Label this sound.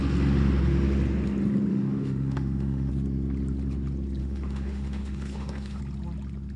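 engine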